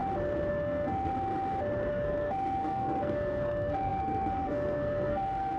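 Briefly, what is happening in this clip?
Railway level-crossing warning alarm sounding a steady two-tone hi-lo chime.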